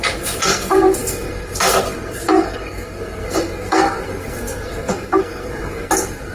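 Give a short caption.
Irregular clicks and light knocks of a steel inverter trolley's frame and shelf board being handled and fitted together, many with a brief metallic ring.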